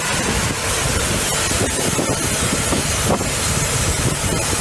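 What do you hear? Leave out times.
Balerion development engine, a liquid-propellant rocket engine, firing on a static test stand: a loud, steady rushing noise with a few sharp cracks.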